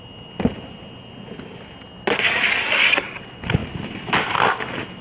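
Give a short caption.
Snowboard riding street features.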